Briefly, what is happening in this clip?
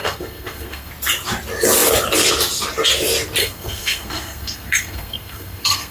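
Metal spoons and chopsticks clicking and clinking against ceramic bowls and a metal tray while two people eat, with noisy slurping of noodles and soup in between.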